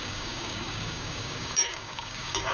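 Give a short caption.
Chana dal deep-frying in hot oil in a kadai on a low flame, giving a steady bubbling sizzle.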